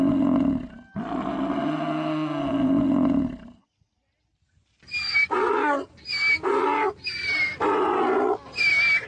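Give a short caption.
Animal calls: two long, low calls back to back.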